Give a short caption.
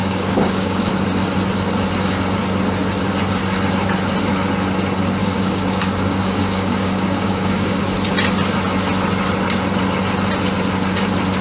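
Electric mochi pounding machine running steadily, its motor humming as the paddle kneads and pounds steamed glutinous rice into mochi.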